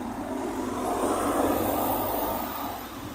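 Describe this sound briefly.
A car passing on the road.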